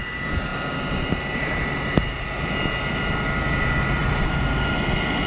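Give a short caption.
Fire engine's diesel engine running at raised revs to drive its water pump, a steady drone with a high steady whine on top, while the pump supplies water to the hose lines at low pressure.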